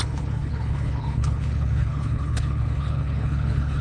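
Electric motor and gearbox of an RC rock crawler truck running at low speed as it crawls over a hump, a steady low drone with a few sharp clicks.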